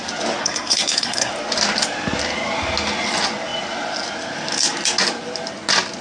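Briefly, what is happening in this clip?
Haldiram's potato chips crackling and crunching as fingers handle them against the crinkly plastic chip packet: a string of sharp, irregular crackles.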